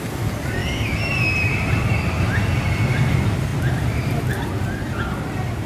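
Steady low rumble of wind buffeting the microphone. Over it, a bird gives a long high whistled call from about half a second in, then a few short chirps.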